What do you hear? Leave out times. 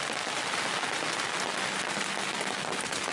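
Rain pattering steadily on dry leaves, a dense, even fizz of countless small ticks.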